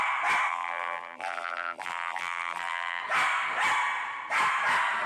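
Small spitz dog barking and yapping angrily in four long, loud bouts that each fade before the next begins.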